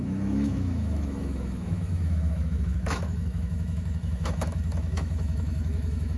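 Can-Am Outlander Max 570 XT ATV's V-twin engine running as the quad rides up and slows to a stop, then idling steadily with an even rapid pulse from about one and a half seconds in. A few light clicks come midway.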